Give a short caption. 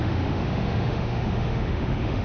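650cc sportbike engine running steadily at cruising speed, heard with heavy wind noise buffeting the microphone.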